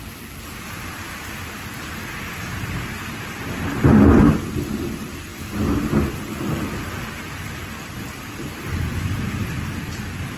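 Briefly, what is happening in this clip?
Steady rain with rolling thunder.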